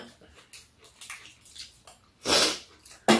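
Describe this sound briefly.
Eating sounds at a metal tray: metal chopsticks and spoons clicking against bowls in a few separate sharp sounds.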